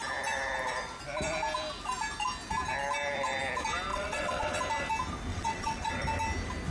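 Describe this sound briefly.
A large flock of sheep bleating, many calls overlapping one after another, with small bells clinking among them.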